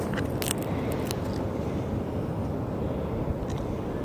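A few faint crackling, crunching clicks from shell peanuts in the first second and a half, then only a low, steady background rumble.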